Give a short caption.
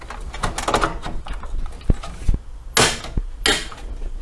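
Plastic clicks, knocks and rustling as a Pentium II processor cartridge with its heatsink is pushed down into its motherboard slot.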